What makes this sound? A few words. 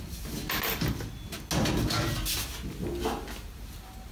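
cordless drill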